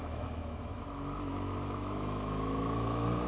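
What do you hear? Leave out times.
BMW R1200GS motorcycle's flat-twin boxer engine running under way.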